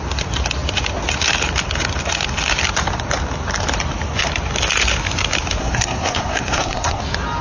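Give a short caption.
Plastic food wrapper crinkling and rustling as a macaque bites and tears it open.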